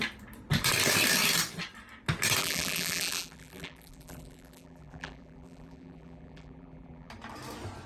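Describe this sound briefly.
Spring motor of a pull-back toy car.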